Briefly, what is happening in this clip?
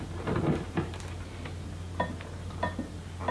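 Hands working a clear plastic beer-keg shell.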